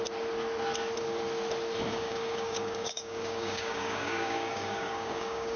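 Plastic packaging rustling and tearing, with scattered sharp clicks and taps, as a coil of EPDM rubber windscreen seal is unwrapped. A steady hum runs underneath.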